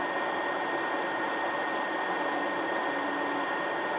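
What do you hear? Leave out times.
Steady cabin noise in the cockpit of an Eclipse 500 very light jet on approach: its twin Pratt & Whitney Canada PW610F turbofans and the airflow make a constant rush with a steady high whine over it.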